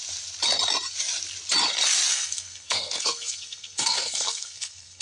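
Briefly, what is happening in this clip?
A metal pick mattock striking and scraping dry, hard soil, with loose clods crumbling.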